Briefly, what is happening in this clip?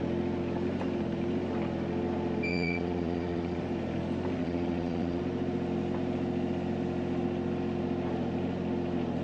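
John Deere 17G mini excavator's diesel engine running steadily at a constant speed while it digs.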